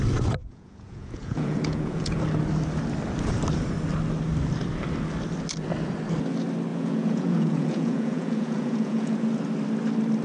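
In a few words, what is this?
boat motor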